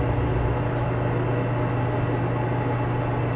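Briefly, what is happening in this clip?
1989 Kohler Wellworth toilet finishing its flush: water swirling down the bowl.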